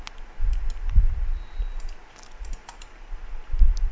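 Light, scattered clicks of a computer mouse and keyboard keys, irregularly spaced, over a low rumble.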